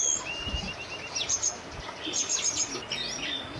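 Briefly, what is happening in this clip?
Many small birds chirping and trilling continuously, overlapping one another, over the steady babble of a river.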